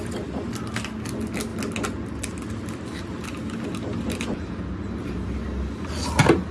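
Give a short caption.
Cooking sounds at a small electric pot.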